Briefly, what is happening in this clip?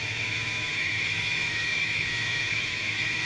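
Polaris Indy snowmobile running steadily at trail speed.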